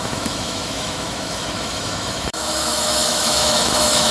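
Tractor engine running steadily while it pulls a rotary tiller through a flooded rice field. About halfway through the sound breaks off briefly and comes back a little louder, with a steadier hum.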